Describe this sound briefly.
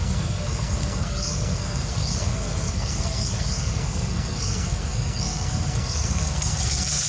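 Outdoor ambience: a steady low rumble with a series of short, rising, high-pitched chirps.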